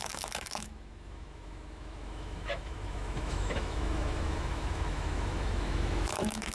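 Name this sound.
crushing plastic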